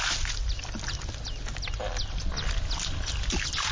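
Water splashing and sloshing, with scattered sharp splashes, a low rumble and many short high chirps that fall in pitch.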